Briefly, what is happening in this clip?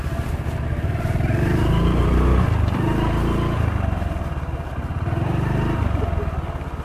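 Motorcycle engine running as the bike is ridden, with a steady drone.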